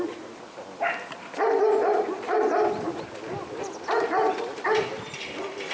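A dog barking: a series of short barks, bunched in twos and threes.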